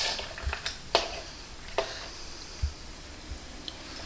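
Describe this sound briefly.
Bourbon poured from a bottle into a cocktail shaker: a faint, long pour with a few light clicks and soft knocks of glass against the shaker.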